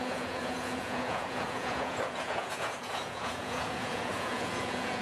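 Loaded covered grain hopper cars of a freight train rolling past: a steady rumble and rattle of steel wheels on rail, with a run of sharp wheel clicks about two to three seconds in.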